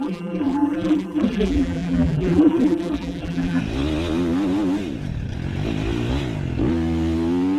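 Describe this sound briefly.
KTM motocross bike engine being ridden hard on a dirt track.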